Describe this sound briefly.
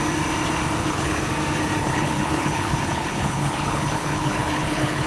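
Steady machine hum and whir of a running breathable PE film cast extrusion and stretching line, its rollers turning, with a few steady tones over an even noise.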